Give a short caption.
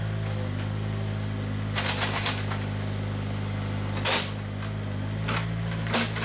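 Mini excavator's diesel engine running steadily.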